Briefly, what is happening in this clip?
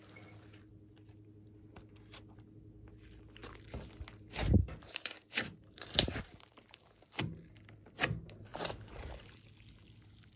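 Hands squeezing, stretching and folding a large ball of glossy slime with clay mixed in, making wet crackling pops and clicks.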